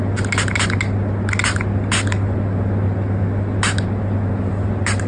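Finger-pump spray bottle of facial mist being pumped repeatedly, each pump a short hiss. Several quick sprays come close together at first, then two more spaced-out sprays.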